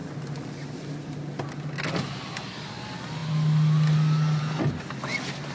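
A small electric motor runs for about a second and a half with a faint rising whine, then stops with a sharp clunk. A steady low hum runs underneath.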